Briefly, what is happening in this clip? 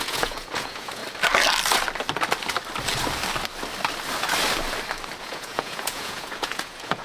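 Dry leaves and grass stems rustling and crackling as someone works through dense undergrowth, with irregular sharp snaps of twigs or stalks breaking.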